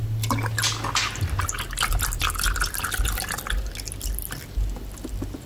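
Milk being poured into a glass of iced coffee: a faint trickle of liquid with scattered small drips and ticks.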